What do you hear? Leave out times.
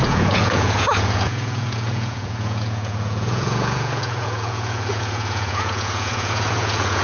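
Lifted golf cart running steadily as it drives over dirt mounds.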